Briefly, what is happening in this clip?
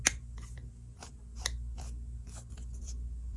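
Hinged plastic popsicle mould being handled and opened: a run of light plastic clicks and taps.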